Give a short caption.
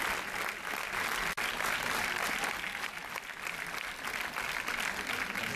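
Cinema audience applauding.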